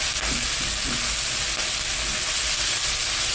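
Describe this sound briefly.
Chopped onion, garlic and ginger sizzling in oil in a non-stick pan, the sizzle growing steadily louder as the oil heats.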